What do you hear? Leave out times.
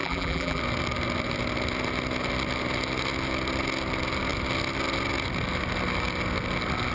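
Ducati 1199 Panigale's Superquadro L-twin engine at full racing speed, heard from the bike's tail: the revs climb and fall several times as the rider shifts and slows for corners, over a steady rush of wind.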